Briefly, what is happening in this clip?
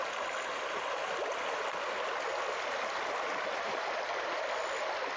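Steady running water of a creek flowing, an even rushing noise with a few faint clicks over it.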